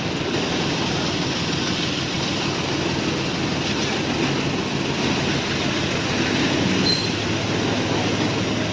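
Freight train of tank wagons rolling steadily past over a level crossing, a continuous rumble of wheels on rail. A brief high squeal about seven seconds in.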